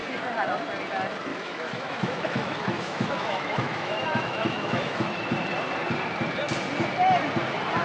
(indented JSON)
{
  "title": "Ulsterville Ave, Belfast, UK - 2022-07-12-Belfast Orange Day Parade-Lifted Restrictions",
  "date": "2022-07-12 11:25:00",
  "description": "Due to the Covid-19 pandemic, the Orange Day parades were previously restricted in size and attendance. In 2022, the parade was back on in pre-covid conditions, meaning a full day of marching and celebration. The recordings took place such as the recording position of last year and the return route marching was recorded within a flat less than 300m from Lisburn Road. The recordings are separated into four sections to best time compress the activities taking place during the march, Section 1 – beginning of marching, Section 2 – marching break, Section 3 – continued marching, and Section 4 – return route marching through the perspective on window listening. Recording of Full Parade, Return Parade, marching, viewers, helicopters, drums, whistles, flutes, accordions, vehicles, chatter, celebration, bottles, drinking, smoking, and stalled vehicles.",
  "latitude": "54.58",
  "longitude": "-5.94",
  "altitude": "21",
  "timezone": "Europe/London"
}